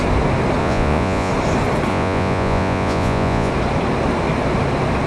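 Steady rain, a constant even hiss, with a few faint smacks of chewing.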